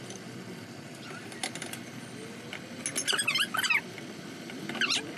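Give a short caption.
Squeaky scraping as a wooden spoon stirs shredded raw cabbage in a pot.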